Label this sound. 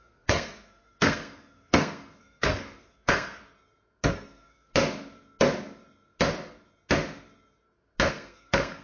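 meat pounding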